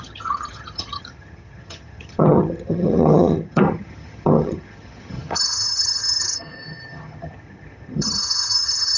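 An old rotary desk telephone's bell rings twice, each ring about a second long, after a few splashing liquid sounds and a sharp knock.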